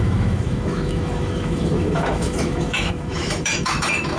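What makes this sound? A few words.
dishes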